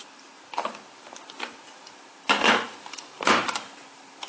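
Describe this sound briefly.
Large plastic toy building bricks clicking, knocking and snapping together as they are handled and pressed onto each other, in irregular separate clicks.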